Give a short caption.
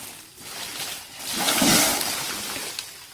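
Sumatran elephants splashing and spraying water, in several rushing bursts.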